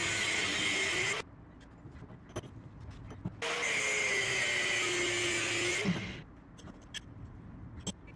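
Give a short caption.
Angle grinder with a cut-off disc cutting steel plate: three spells of loud grinding, with the motor's hum sagging and recovering as the disc bites.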